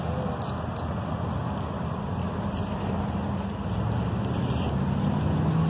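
Steady outdoor background noise with a low engine-like hum, and a few light clicks and rattles.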